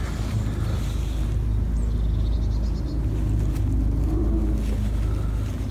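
Low steady rumble of wind on the microphone, with faint bird chirping about two seconds in.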